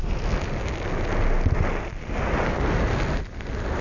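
ASMR wet-tissue ear wiping: a wet tissue rubs over the ear of a binaural dummy-head microphone, giving a dense, steady rustling, with a couple of low bumps a little under two seconds in.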